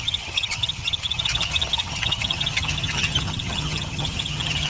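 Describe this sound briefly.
Wheeled earth-resistance survey cart with spiked metal wheels being rolled over dry grass: a noisy rattling over a steady low rumble.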